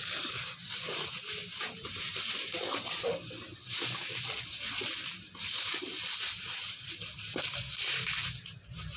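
Plastic bag and bubble-wrap packaging crinkling and rustling as it is handled and pulled open, with irregular crackles throughout.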